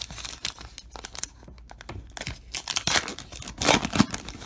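Baseball card pack wrapper being torn open and crinkled by hand, a run of crackling tears that is loudest about three to four seconds in.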